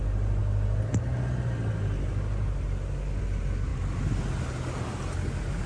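Vehicle engine and tyre noise heard from inside the cabin while driving a rough dirt road, a steady low rumble, with a single sharp knock about a second in.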